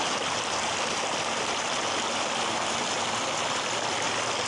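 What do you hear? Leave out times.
Water pouring from a small inlet into a pond, a steady, unbroken rush of running water.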